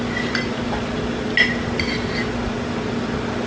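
Metal spoon clinking against a plate while scooping muffin and whipped cream. One clear ringing clink comes about one and a half seconds in, with fainter taps around it, over a steady low hum.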